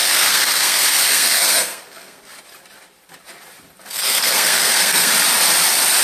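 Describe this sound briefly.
Stiff self-adhesive scenic paper being rubbed and smoothed by hand onto a wall.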